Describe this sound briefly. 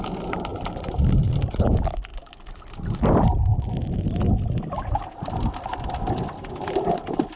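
Water rushing and sloshing against a GoPro action camera held underwater, a heavy muffled rumble broken by repeated splashy surges.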